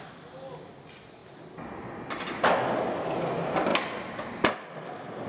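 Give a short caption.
Skateboard wheels rolling over concrete, broken by several sharp wooden clacks of the board popping and slapping down.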